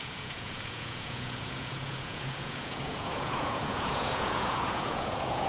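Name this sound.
ambient noise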